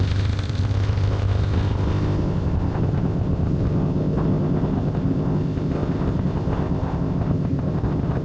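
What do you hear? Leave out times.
Harley-Davidson motorcycle's V-twin engine running steadily at cruising speed, with wind rushing over the bike-mounted microphone.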